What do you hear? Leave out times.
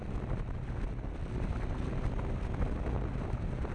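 Honda CBR900RR Fireblade's inline-four engine running while riding.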